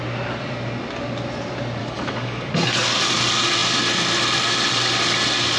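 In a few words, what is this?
faucet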